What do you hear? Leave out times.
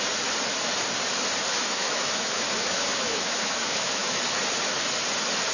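Small waterfall cascading over rocks into a pool.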